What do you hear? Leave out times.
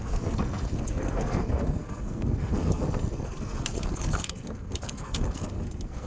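Mountain bike ridden fast downhill on a dirt trail: a steady rumble of the tyres over the ground with constant rattling and knocks from the bike over bumps and roots.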